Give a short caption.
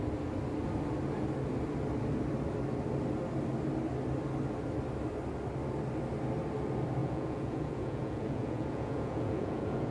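Steady loud drone of a car ferry's diesel engines running while the ship lies moored, a dense low hum with a few steady tones in it.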